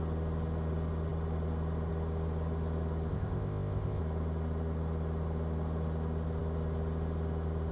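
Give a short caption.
Diamond DA40 light aircraft's piston engine and propeller running steadily in flight at a constant pitch, heard from inside the cabin.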